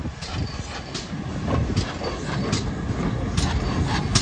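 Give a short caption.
GWR Saint class two-cylinder 4-6-0 steam locomotive No. 2999 running slowly past at close range, growing louder as it nears.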